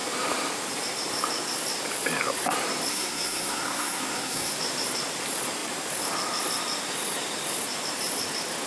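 Insects chirping in repeated high-pitched pulsed trills that run steadily in the background. A few small ticks and then one sharp click come about two and a half seconds in.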